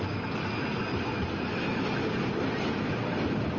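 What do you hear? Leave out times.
Articulated low-floor tram passing close.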